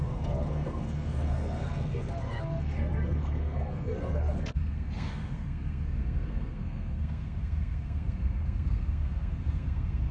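Excited human voices calling out in rising and falling exclamations over a steady low rumble on the boat. About four and a half seconds in, the voices stop at an abrupt cut, and only the low rumble goes on.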